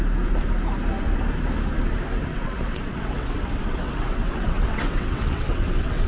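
Street ambience: a steady low rumble with a light, even background hiss and a few faint ticks.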